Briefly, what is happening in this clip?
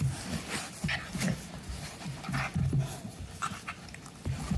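An adult dog and a puppy play-fighting: short low growls and grunts coming irregularly, with panting and the clicks of snapping jaws.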